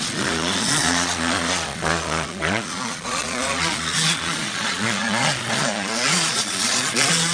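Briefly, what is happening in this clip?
Several youth mini dirt bikes racing past on a dirt trail, their engines revving hard, with the pitch climbing and dropping again and again as riders work the throttle and shift through the turns.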